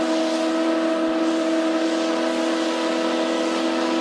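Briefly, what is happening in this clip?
The Delta Queen sternwheeler's steam whistle blowing one long, steady blast, several tones sounding together as a chord over a rush of escaping steam.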